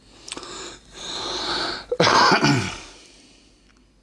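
A person sneezing: a drawn-in breath about a second in, then a sudden loud sneeze a little after two seconds.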